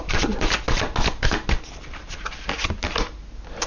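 A deck of tarot cards being shuffled by hand: a quick run of card clicks and slaps that thins out in the second half, with a brief pause about three seconds in.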